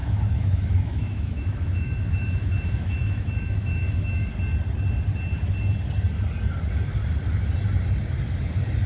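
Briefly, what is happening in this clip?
A loaded double-stack intermodal container train rolling past close by.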